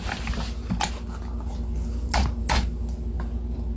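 Scattered light clicks and knocks from an M&P 15-22 rifle being handled, the two loudest close together about two and a half seconds in, over a faint low hum.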